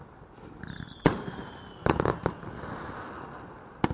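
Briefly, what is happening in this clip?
A 38 mm, 25-shot firework cake (EP-5010B Gold Line) firing.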